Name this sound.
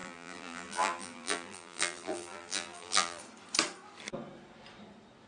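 kitchen handling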